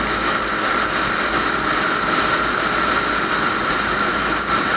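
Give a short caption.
Yamaha FZ-09 motorcycle cruising at a steady speed: a steady rush of wind and road noise with the engine running evenly underneath.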